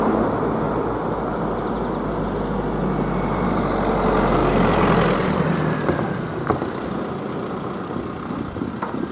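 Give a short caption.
Road vehicles passing close by.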